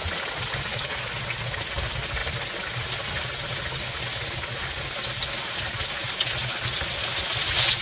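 Flour-dredged whole red snapper frying in a pan of hot oil: steady sizzling dotted with small pops and crackles, swelling louder just before it cuts off near the end.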